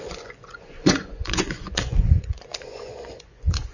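Sticky tape being applied to a torn sheet of paper, with paper rustling and hand taps on the table. A sharp click about a second in is the loudest sound, followed by a few smaller clicks.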